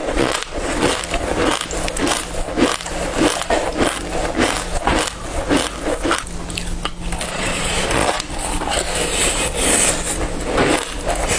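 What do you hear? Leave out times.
Loud chewing and crunching of a mouthful of dry black seeds: a dense, unbroken run of crisp crackles, with a steady low hum underneath.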